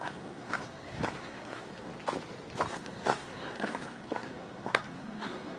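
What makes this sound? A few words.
footsteps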